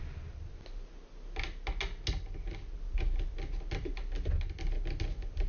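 Irregular small clicks and taps of a precision screwdriver and a tiny screw being worked into the SSD mounting point of a 2013 Mac Pro, starting about one and a half seconds in.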